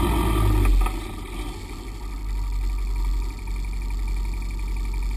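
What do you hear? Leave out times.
Honda Pioneer 500 side-by-side's single-cylinder engine running under load on a rough dirt trail, with a few sharp knocks from bumps.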